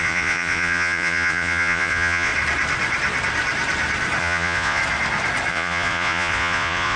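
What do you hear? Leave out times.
Model steam-locomotive-hauled train running on a model railroad layout: a steady whirring of motor, gears and wheels on track with a rapid, even clicking.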